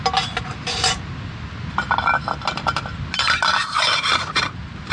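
Stainless steel camping pot and lid clinking and scraping as the lid is handled and set on the pot, in three short runs of metal-on-metal clinks with brief ringing.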